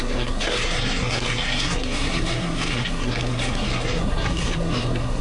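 Steady low hum of a parked car, heard from inside the cabin, with a few faint clicks and chewing sounds near the start as a plastic fork works through a food bowl.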